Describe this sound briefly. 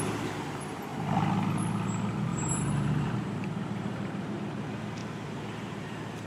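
Aston Martin DBX prototype's engine driving off in slow city traffic.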